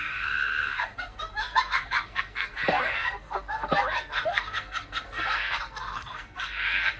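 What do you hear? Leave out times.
Laughter in quick repeated bursts.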